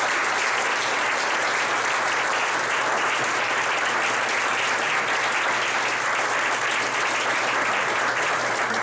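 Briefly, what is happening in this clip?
Audience applauding: steady, dense clapping from a roomful of people.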